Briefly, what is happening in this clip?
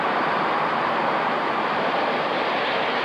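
Electric interurban train running on the rails, a steady rushing rumble.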